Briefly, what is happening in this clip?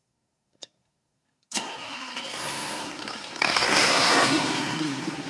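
Two sharp clicks.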